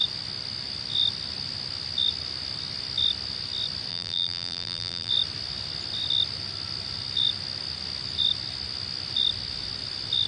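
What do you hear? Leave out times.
Night insect chorus.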